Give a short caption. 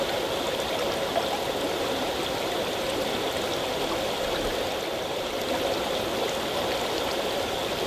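A shallow, rocky river running over stones: a steady rush of flowing water.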